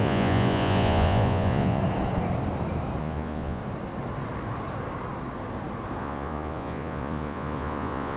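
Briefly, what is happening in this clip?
Road traffic: cars and trucks passing one after another on a main road, engine and tyre noise swelling and fading as each goes by.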